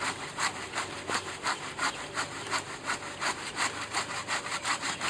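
Hand saw cutting back and forth through a yucca trunk, a steady run of rasping strokes at about four a second.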